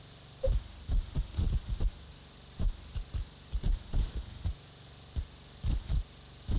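Wind gusts buffeting an outdoor nest-camera microphone, making irregular low thumps over a faint steady hiss.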